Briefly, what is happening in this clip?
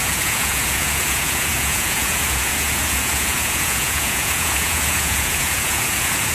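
Artificial rock waterfall: water spilling down stepped rock ledges and splashing steadily into a pond, with a low steady hum underneath.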